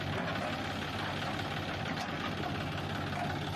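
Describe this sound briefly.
Diesel engines running steadily.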